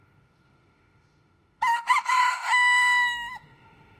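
A broiler-breed rooster crowing once, about one and a half seconds in: a choppy opening, then one long held note that stops abruptly.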